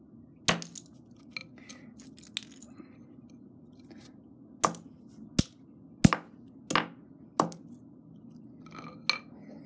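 Wooden-handled hammer smashing earbuds against a hard floor: sharp cracks at irregular intervals, about a dozen in all, with smaller clicks and rattles of broken plastic between them. A voice exclaims near the end.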